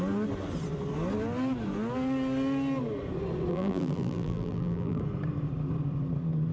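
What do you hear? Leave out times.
Snowmobile engine pulling hard up a steep hill-climb course, its pitch rising and falling again and again with the throttle, heard from on board the sled.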